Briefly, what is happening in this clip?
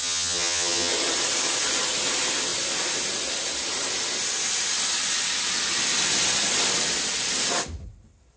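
Air-fed spray gun spraying glue onto a door panel board and padding: a loud, steady hiss in four long runs, cut off cleanly each time the trigger is released.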